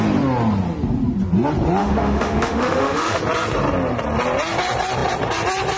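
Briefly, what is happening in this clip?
Lamborghini Aventador SVJ's V12 revving through its exhaust.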